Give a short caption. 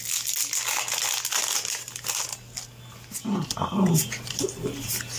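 A Yu-Gi-Oh booster pack's foil wrapper crinkling and tearing as it is opened by hand.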